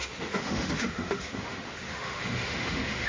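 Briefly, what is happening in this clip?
Rumbling, rushing noise inside a car caught in floodwater, with knocks from the phone being handled.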